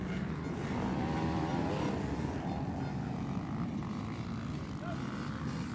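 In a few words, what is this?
motorcycle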